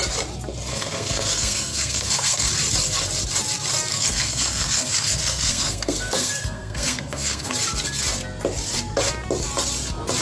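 A spoon scraping and stirring thick melted jaggery around a metal pan in continuous strokes, as the syrup is cooked down toward the hard-crack stage for chikki.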